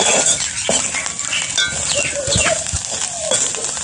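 Dried baby shrimp frying in coconut oil, stirred and scraped around a heavy pot with a spatula: repeated scraping strokes over a light sizzle.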